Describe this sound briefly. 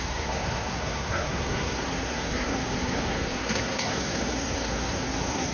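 Steady city street traffic noise: the hum of idling and passing motor vehicles, with engine drone held on long steady tones.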